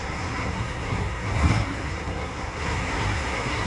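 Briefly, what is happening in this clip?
Wind rushing over the camera microphone on a moving motorcycle, a steady low buffeting roar with the bike's engine and tyres running beneath it at cruising speed.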